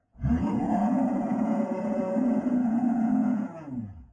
A sound of a monster or demon roaring at the top of its lungs.